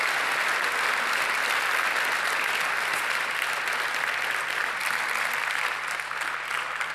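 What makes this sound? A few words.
applause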